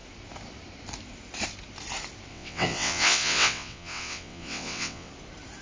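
Footsteps crunching through dry fallen leaves, a run of uneven crunches that is loudest about three seconds in.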